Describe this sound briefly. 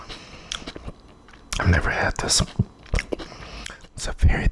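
Close-miked chewing of sushi: irregular wet mouth clicks and pops.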